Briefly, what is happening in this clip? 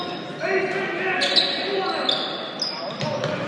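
Basketball game in a gym: a ball dribbling on the hardwood court amid the voices of players and spectators.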